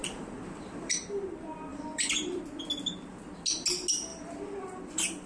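Lutino peach-faced lovebirds giving short, sharp, high chirps, about six in all, with a quick run of three in the middle that are the loudest.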